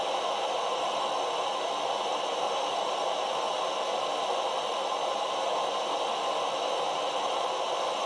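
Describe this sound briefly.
Primus EtaPower MF stove burner running on an isobutane gas canister, a steady loud hiss, with the pot of water on it at a rolling boil.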